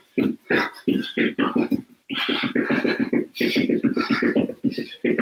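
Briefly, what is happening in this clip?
A man breathing hard in a quick, steady rhythm while exercising, with his feet landing on an exercise mat as he drives his knees up.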